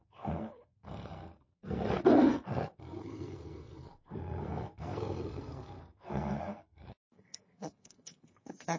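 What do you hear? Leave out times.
Tiger roaring in a series of about eight separate roars.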